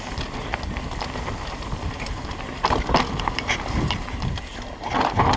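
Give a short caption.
Mountain bike riding down a dirt singletrack: tyres on dirt and the bike rattling and clicking over bumps, with wind rumble on the microphone.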